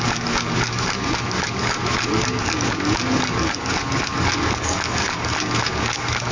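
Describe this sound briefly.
Homemade soda-can Stirling engine with a rubber diaphragm, running steadily on a small hot plate.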